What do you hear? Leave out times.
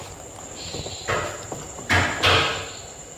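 Hands handling raw chicken pieces in a bowl and pan while coating them in egg wash and flour: a few short, soft knocks and rustles.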